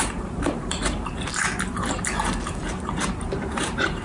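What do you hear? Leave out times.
A person eating bistek tagalog (Filipino beef steak) close to the microphone: chewing with wet mouth smacks and small crunches, many short irregular clicks throughout.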